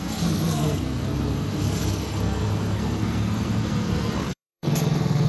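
Steady low mechanical hum, which cuts out for a moment near the end and comes back louder.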